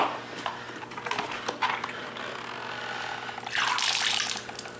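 Water left behind in a manual fluid extractor's reservoir pouring out as the tank is turned upside down, splashing onto a concrete floor a little before four seconds in, after a few knocks from the tank being handled.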